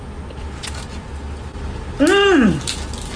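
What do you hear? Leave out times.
Soft eating sounds, faint rustling and chewing, as a woman eats a fried snack.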